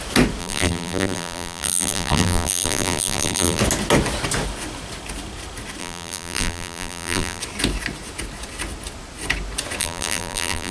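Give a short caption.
Ratchet wrench clicking in quick runs as the bolts holding the solenoid to a Chevy starter are backed out, with metal-on-metal clinks of tool and parts.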